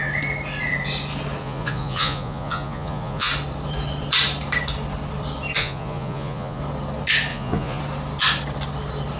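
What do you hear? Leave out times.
Neodymium ring magnets clicking sharply against each other as they are handled and stacked onto a plastic tube.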